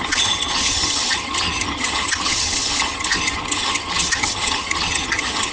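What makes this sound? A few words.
clock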